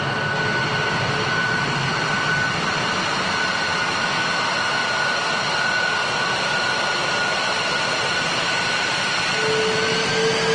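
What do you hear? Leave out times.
Twin Pratt & Whitney F119 turbofans of an F-22 Raptor taxiing.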